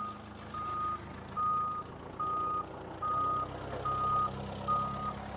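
Forklift backup alarm beeping in a steady single-tone rhythm, a little more than once a second, as the forklift reverses. Its engine runs underneath.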